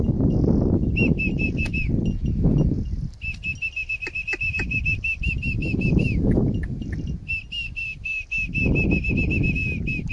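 Wind buffeting the microphone in uneven gusts, with a bird calling in the background in three fast runs of short, identical high chirps.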